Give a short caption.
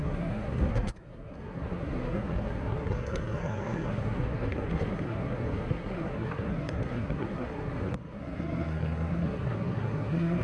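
Steady low, rumbling outdoor background noise.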